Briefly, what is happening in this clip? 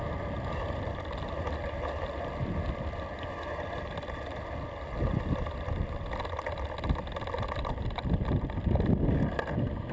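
Downhill mountain bike ride heard from a GoPro on the bike.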